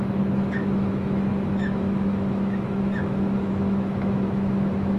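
A steady low hum, with a few faint short squeaks of a marker pen writing on the caravan's fibreglass wall.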